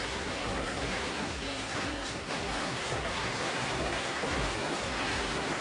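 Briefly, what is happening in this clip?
Industrial shredder (SSI M120) tearing apart a refrigerator: steady, loud grinding and ripping of sheet metal and foam insulation as the cabinet is pulled into the cutters.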